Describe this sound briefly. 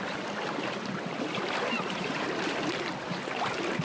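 Flowing river water, a steady rushing hiss.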